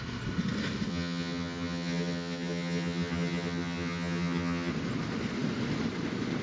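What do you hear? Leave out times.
Container freight train's flatcars rolling past at speed.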